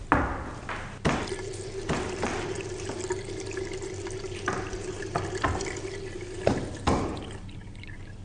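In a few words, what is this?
water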